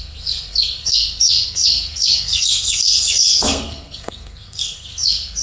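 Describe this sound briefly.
A brood of country (native) chicken chicks peeping.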